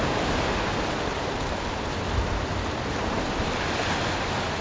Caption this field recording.
On the coast, Sound of the waves, Very hot weather, Zoom H6+ Rode NT4